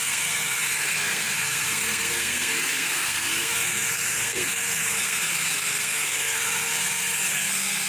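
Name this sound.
chainsaw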